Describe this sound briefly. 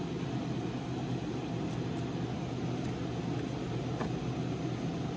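Steady low mechanical hum with a noise bed throughout.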